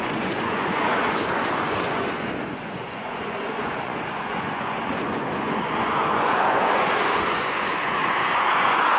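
Jet engines of an Airbus A321 airliner climbing away after takeoff: a steady, broad rush of jet noise that grows a little louder in the second half.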